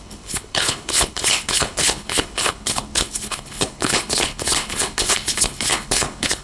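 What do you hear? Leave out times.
A tarot deck being shuffled by hand.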